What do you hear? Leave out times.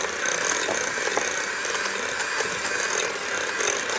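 Electric hand mixer running steadily, its beaters creaming butter and sugar in a glass bowl.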